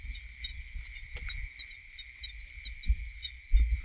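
Steady night chorus of crickets and other insects, a high continuous trill with a faster pulsing chirp over it. Low thumps of handling noise come about three seconds in and louder near the end.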